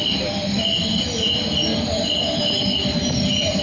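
Crickets and other night insects: a steady high trill with short chirps repeating a few times a second.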